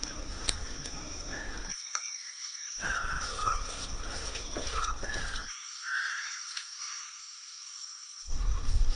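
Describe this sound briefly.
Steady high-pitched drone of insects.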